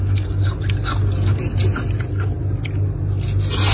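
Close-up crunching bites and chewing of packed freezer frost ("snow"): many short crisp crunches over a steady low hum. Near the end comes a longer, louder scrape.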